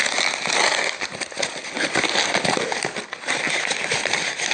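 Patterned gift-wrapping paper being pulled and crinkled off a small cardboard box, with irregular rustling and crackling of paper and cardboard.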